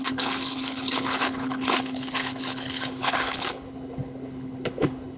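Aluminium foil wrapper crinkling and crackling as hands unfold it from a taco, in quick irregular rustles for about four seconds, then dropping to a few small clicks near the end.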